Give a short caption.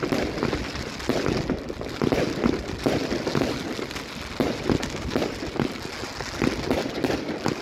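Evolution Fireworks 'Mayhem' 150-shot firework cake firing a continuous barrage of rapid, overlapping launches and bursts, with no break.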